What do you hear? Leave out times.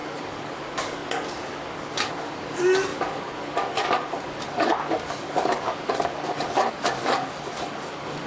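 Hand snips cutting wire mesh and metal flashing: an irregular run of sharp clicks and metallic clanks, with the sheet metal and mesh rattling as they are handled.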